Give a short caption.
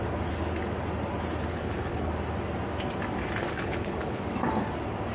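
Aerosol spray paint cans hissing in short bursts, broken by a few sharp clicks or knocks.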